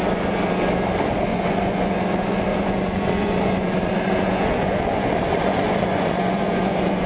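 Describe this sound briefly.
Arctic Cat Jag 440 snowmobile's two-stroke engine running steadily under throttle.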